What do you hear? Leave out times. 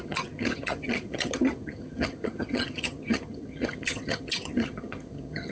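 A person chewing peeled lemon segments.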